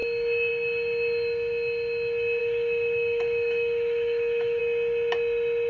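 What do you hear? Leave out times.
A 1939 Fada Model 169 AA5 tube radio's speaker holds a steady test tone from a signal generator, fed in at about 456 kHz while the IF transformers are peaked for maximum. A faint higher whistle slowly falls in pitch underneath, and a few light clicks come through.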